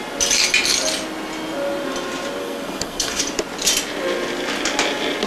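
Small toy pieces clicking and clattering against each other as they are handled, in scattered short runs.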